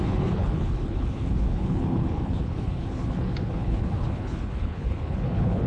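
Wind noise on the microphone: a steady, uneven low rumble outdoors, with a few faint high ticks.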